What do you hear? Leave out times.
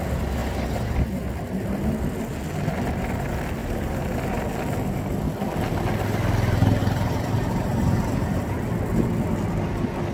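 Skateboard wheels rolling over road and paving on a downhill run.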